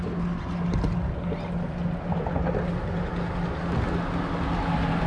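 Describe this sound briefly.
Open-boat ambience: a steady low motor hum under wind and water noise.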